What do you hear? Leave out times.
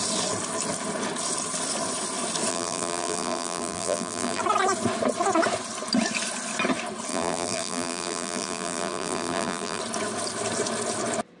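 Tap water running onto a raw whole chicken in a stainless-steel sink as hands rub and wash it, with a few knocks.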